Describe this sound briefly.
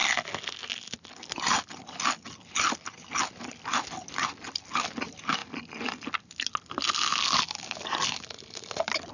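Crunching and chewing of crispy Kyochon Honey Combo fried chicken, bite after bite of the crisp coating.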